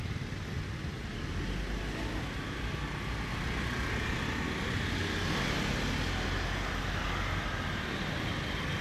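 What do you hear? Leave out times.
Steady city street traffic noise.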